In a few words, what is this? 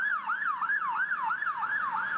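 siren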